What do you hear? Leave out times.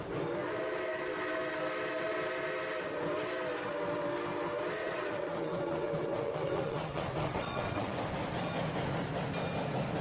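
Steam locomotive chime whistle: a short blast.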